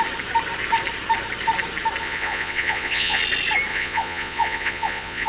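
Marsh wildlife chorus: a steady run of short repeated pips, about four a second, over a busier chatter of fainter, higher chirps. One brief, higher call stands out just before the middle.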